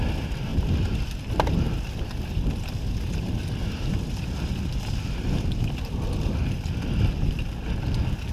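Wind buffeting the microphone of a camera on a moving mountain bike, over the steady rumble of the bike rolling along a dirt forest trail, with one sharp knock about a second in.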